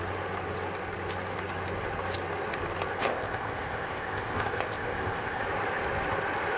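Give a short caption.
Wind and tyre rush on a road bike descending at speed, growing steadily louder as the bike gathers pace, with several sharp clicks scattered through it.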